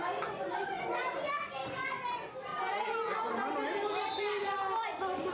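Many children talking and shouting at once while they play, their voices overlapping.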